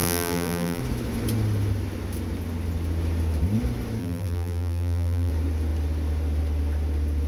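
Turbocharged Mazda MX-5's four-cylinder engine heard from inside the cabin, its revs dropping in steps as the car slows, with a brief rise in revs about three and a half seconds in, then settling to a steady low drone at low revs.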